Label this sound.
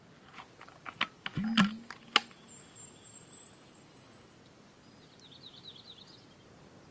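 footsteps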